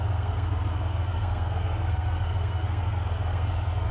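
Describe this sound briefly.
Steady, noisy running of a KiHa 40 diesel railcar idling at a platform.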